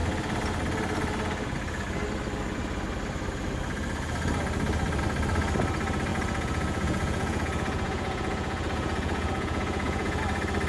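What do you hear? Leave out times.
Auto-rickshaw engine running steadily as it drives along a village road, heard from inside the open passenger compartment.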